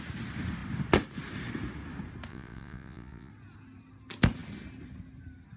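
Aerial firework shells bursting overhead: three sharp booms, one at the start, another about a second later and a third about four seconds in, each trailing off in an echoing rumble.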